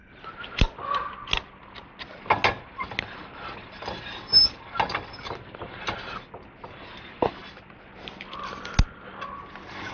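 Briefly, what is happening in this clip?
Irregular metal clicks and taps from a hand tool working on the steel threaded rod of a homemade sawmill blade tensioner, some with a short metallic ring.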